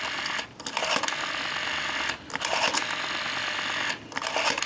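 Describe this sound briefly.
Rotary dial of a Western Electric Trimline telephone being dialed.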